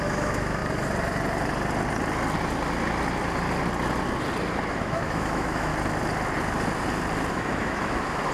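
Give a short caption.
Go-kart engine running at speed, heard from on board.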